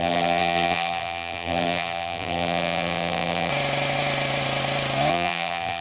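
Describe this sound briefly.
Two-stroke chainsaw in a tree climber's hands, revved again and again.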